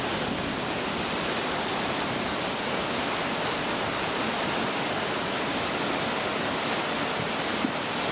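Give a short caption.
Flash-flood torrent rushing down a rocky gully: a loud, steady roar of water under heavy rain.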